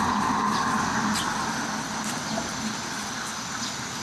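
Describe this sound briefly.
A vehicle passing by.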